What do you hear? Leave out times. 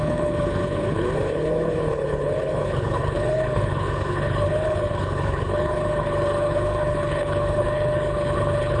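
Garden pulling tractor engine running steadily close by, its pitch wavering with a few brief rises and falls.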